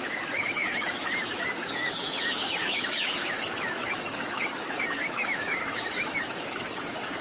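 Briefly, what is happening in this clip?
Steady rush of a waterfall with wild birds calling over it, rapid high trills and chirps coming in clusters several times. It is a nature-sound recording of the kind played to caged songbirds to stir them into singing.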